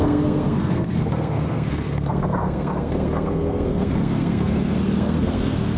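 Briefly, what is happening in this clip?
A 125 cc four-stroke pit bike engine heard from the rider's seat on track. It is running hard throughout, its pitch rising and falling over and over as the throttle opens and closes.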